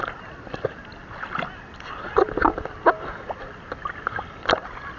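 Sea water slapping and sloshing against a waterproof action camera held at the surface, with several sharp knocks in the middle and a low, muffled rush about five seconds in as a wave washes over it.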